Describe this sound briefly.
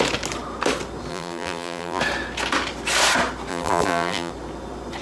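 A VHS cassette being handled and slid out of its sleeve.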